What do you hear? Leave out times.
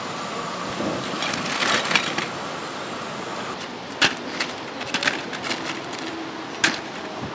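Hot oil sizzling steadily as prawn vadas deep-fry in a wide pan, with a few small crackles and clicks.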